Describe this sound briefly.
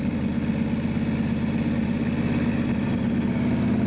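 Turbocharged Harley-Davidson VRSCSE2 Screamin' Eagle V-Rod's 1250 cc liquid-cooled V-twin running on a chassis dyno, driving the roller through the rear wheel.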